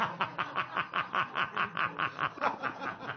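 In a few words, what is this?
laughter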